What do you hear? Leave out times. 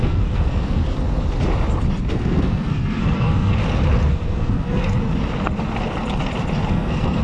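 Wind buffeting the microphone of a GoPro on a downhill mountain bike riding a dirt singletrack, with the tyres rolling over the dirt and the bike rattling over the bumps.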